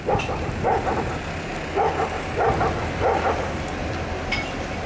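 A dog barking, about five short barks spaced unevenly, over a steady low hum.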